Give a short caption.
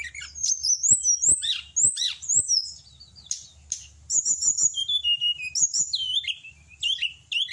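Caged hill blue flycatcher (tledekan gunung) singing continuously: rapid, varied high whistled phrases that rise and fall, separated by short pauses.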